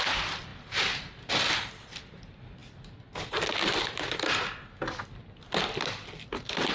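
Cardboard packaging and plastic wrapping being handled and opened: rustling swells, then bouts of crinkling and several sharp crackles and taps in the second half.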